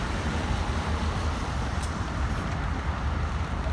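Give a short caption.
Steady outdoor city ambience: a continuous low rumble of road traffic.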